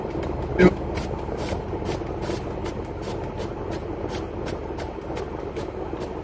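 Car stereo radio being swept through stations by hand: a steady hiss of static broken by quick clicks a few times a second. About half a second in comes a brief louder snatch of sound.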